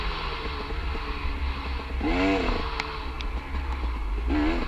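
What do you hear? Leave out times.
Dirt bike engine ridden along a rough trail, revving up and dropping back again and again.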